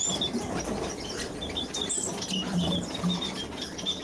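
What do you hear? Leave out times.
A pair of masked finches moving about a wire cage: light fluttering, hopping and small taps and scratches on perches and bars, with short high chirps here and there.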